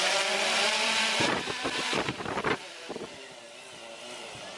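DJI Phantom Vision 2+ quadcopter's propellers whirring close overhead, a loud steady hiss with a buzzing hum; about one and a half seconds in, a clatter of knocks as it is caught by hand, after which the whir is much quieter.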